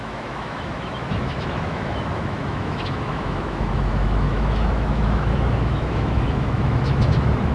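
Outdoor field ambience: a steady low rumble, from wind or distant traffic, that grows louder about four seconds in, with a few faint short high chirps.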